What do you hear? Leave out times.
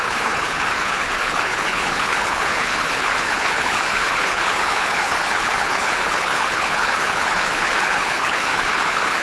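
Large audience applauding.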